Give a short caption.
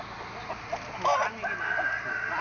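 Caged chickens clucking over market chatter.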